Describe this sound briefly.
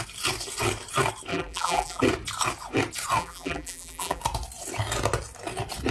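Hard crushed ice being bitten and chewed: a fast, continuous run of crisp crunches, with a few brief pauses.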